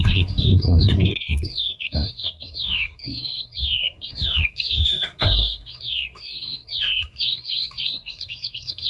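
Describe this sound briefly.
Small songbirds chirping and singing continuously in rapid high notes.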